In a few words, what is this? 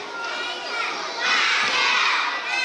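children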